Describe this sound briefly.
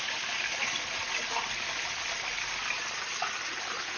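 Small mountain stream cascading over rocks: a steady, even rush of splashing and trickling water.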